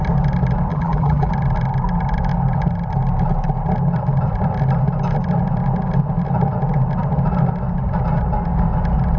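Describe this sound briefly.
1950 Dodge pickup race truck's engine running steadily at racing speed on track, loud throughout.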